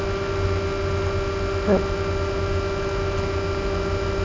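Steady low electrical hum from the recording chain, with a brief faint sound about two seconds in.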